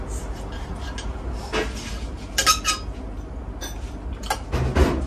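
Knife and fork clinking against a plate during eating: a few separate clinks, one ringing briefly about two and a half seconds in, and a duller knock near the end, over a steady low hum.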